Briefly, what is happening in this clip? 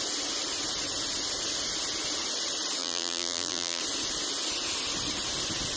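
Stream water rushing over rocks in a small cascade, a steady hiss.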